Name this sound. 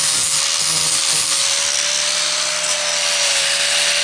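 angle grinder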